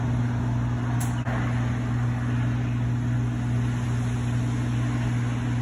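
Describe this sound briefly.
A steady low hum runs throughout.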